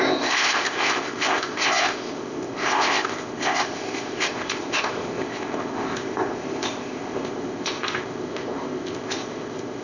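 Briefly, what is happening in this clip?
Magliner aluminium appliance hand truck and its load knocking, clattering and scraping as it is worked up stairs.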